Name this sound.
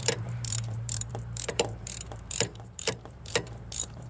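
ratchet wrench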